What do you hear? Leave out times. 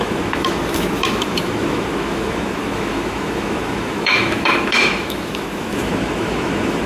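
Glass and plastic clinking and knocking as fruit pieces are tipped from a glass dish into a plastic food-chopper bowl.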